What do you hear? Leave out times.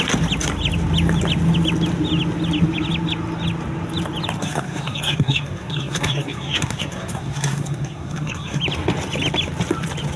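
A box full of domestic ducklings peeping: many short high chirps overlapping in quick runs, over a low steady hum, with a few sharp taps here and there.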